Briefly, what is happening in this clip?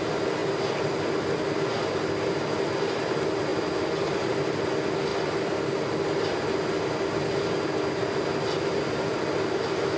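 Ice-slurry pumping rig running steadily while pumping a very high ice fraction slurry: a constant loud mechanical hum with one strong mid-pitched tone and a faint high whine above it.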